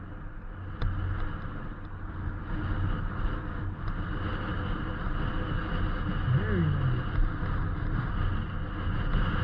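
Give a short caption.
Riding noise from an Inmotion V8 electric unicycle on a paved street.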